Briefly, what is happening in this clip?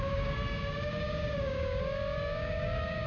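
Electric motor and propeller of the camera-carrying FPV model aircraft whining steadily in flight.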